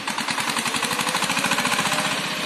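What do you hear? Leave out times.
Power tiller's single-cylinder diesel engine running steadily with a fast, even chugging.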